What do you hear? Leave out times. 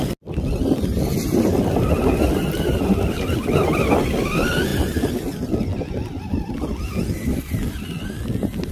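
FTX Kanyon RC crawler's electric motor and gears whining, the pitch rising and falling with the throttle, as its tyres churn through mud and splash through water, over a constant low rush of noise.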